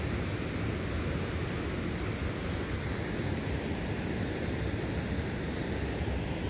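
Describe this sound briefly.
Steady rushing of a fast-flowing river, with wind rumbling on the microphone.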